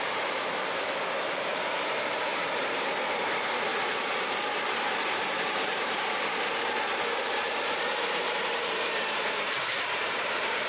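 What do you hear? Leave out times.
New Holland tractors' diesel engines running hard as the tractors push and pack corn silage with front blades on the silage pile.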